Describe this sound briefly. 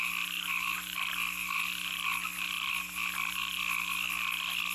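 A quiet chorus of frog-like croaking fades in from silence over a low, steady hum.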